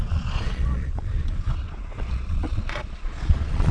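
Wind buffeting the camera's microphone: a steady low rumble, with a few faint clicks.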